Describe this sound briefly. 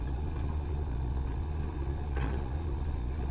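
JCB 3DX backhoe loader's diesel engine running steadily as the machine works.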